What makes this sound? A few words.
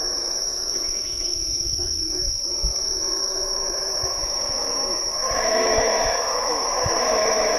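howler monkey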